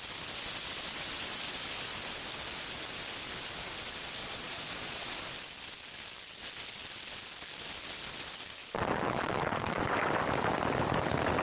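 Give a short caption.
Loud rush of wind and airflow buffeting a camera microphone mounted under the wing of a Piper Cherokee light airplane as it moves.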